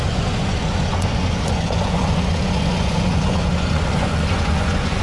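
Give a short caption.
Ford F-550 service truck's engine running as it drives over gravel.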